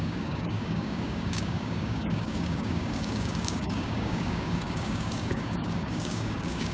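Steady low background rumble of urban traffic, with a few short splashes of water poured from a plastic bucket onto bare feet and paving stones.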